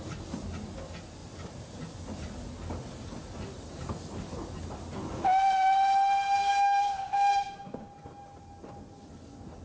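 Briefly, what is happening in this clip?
Narrow-gauge steam locomotive's whistle sounding two long steady blasts, the first cut with a short extra toot, sounded for a whistle board.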